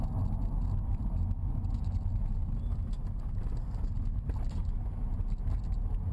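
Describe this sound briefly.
Chevrolet Omega's 3.8-litre V6 heard from inside the cabin while driving, with road rumble.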